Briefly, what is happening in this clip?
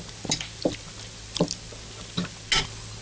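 Metal spoon knocking and scraping in a pan of beans while eating: a string of light clicks.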